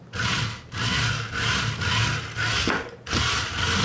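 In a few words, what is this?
gear motor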